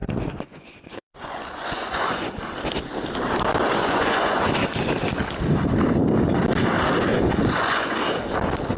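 Skis sliding and scraping over packed snow, with wind rushing over the camera microphone. The sound cuts out briefly about half a second in, then builds and swells in waves.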